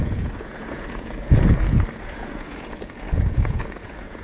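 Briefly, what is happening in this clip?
Mountain bike rolling along a dirt trail: tyre noise and drivetrain rattle under wind on the microphone.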